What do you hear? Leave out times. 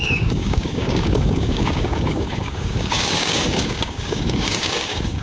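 Mountain bike speeding down a dirt forest trail: tyres rumbling over dirt and leaves, the bike rattling over bumps, and wind buffeting the chest-mounted camera's microphone.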